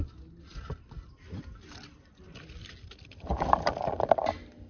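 Handling noises of chopped cabbage being pressed by hand into a large glass jar. About three and a half seconds in comes the loudest sound: a brief clatter of many quick knocks as a handful of peeled garlic cloves is scooped up in a metal basin.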